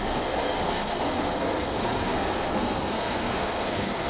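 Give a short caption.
A Bakerloo line 1972 Stock tube train accelerating out of the platform.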